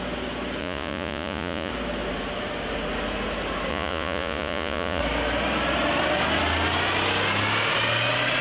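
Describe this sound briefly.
Mercedes G500 4x4² twin-turbo 4.0-litre V8 with an Agency Power valved exhaust, pulling under load on a chassis dynamometer.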